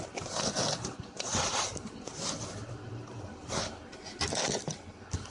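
Several brief rustles close to the microphone in an otherwise quiet room, the loudest about three-quarters of the way through; no singing yet.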